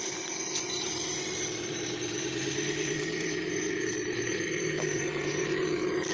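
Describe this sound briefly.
Traxxas TRX-4 Sport RC crawler's electric motor and gear train whining steadily as the truck crawls, growing gradually louder.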